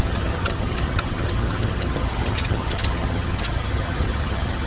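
A few faint, scattered clicks as a screwdriver turns screws through a steering-column turn signal switch into its plate, over a steady low background hum.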